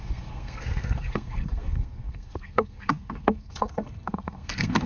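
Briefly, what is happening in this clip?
Water splashing and dripping with irregular knocks as a homemade raft is paddled across a pond, over a low steady rumble.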